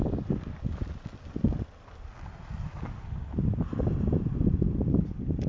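Wind buffeting the microphone in uneven gusts, heavier in the second half. Under it is the low sound of a Ford sedan moving slowly on a sandy dirt track.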